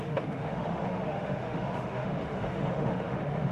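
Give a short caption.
Rhaetian Railway ABe 8/12 Allegra electric train running along curving mountain track. Its wheels rumble and click over the rails, swelling as it passes.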